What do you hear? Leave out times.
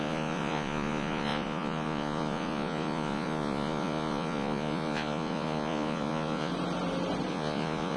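JCB 3DX backhoe loader's diesel engine running at a steady pitch, heard close up.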